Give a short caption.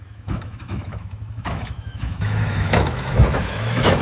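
School bus engine running hard as the bus drives across the field, its pitch climbing and dropping several times.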